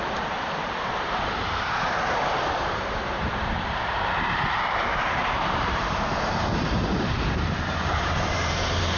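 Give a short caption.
Street traffic and wind on the microphone of a moving camera, a steady rushing noise.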